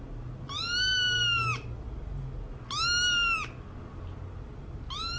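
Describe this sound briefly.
A domestic cat meowing over and over.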